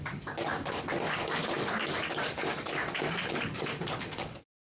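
Audience applause: many people clapping, starting about half a second in and cutting off abruptly near the end.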